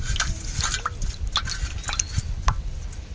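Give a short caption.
Small fish splashing and flapping in a shallow metal bowl of water, with scattered clicks and taps and a low rumble of hands working close to the microphone.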